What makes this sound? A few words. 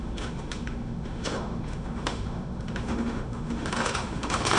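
snack bag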